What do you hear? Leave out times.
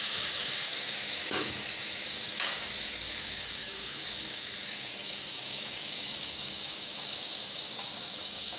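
Sliced green capsicum and garlic sizzling in hot oil in a kadai.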